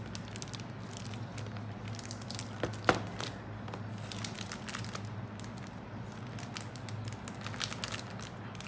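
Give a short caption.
Clear plastic protective bag around a laptop crinkling and crackling as its seal sticker is peeled off and the bag is pulled away, in many short, irregular crackles over a steady low hum.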